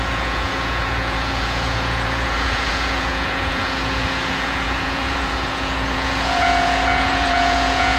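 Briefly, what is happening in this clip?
Electric train approaching out of view.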